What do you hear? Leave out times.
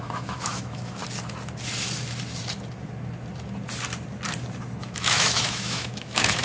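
Thin Bible-paper pages and a protective paper sheet rustling and crinkling as they are handled and smoothed by hand.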